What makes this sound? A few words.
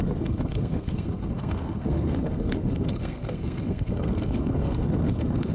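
horn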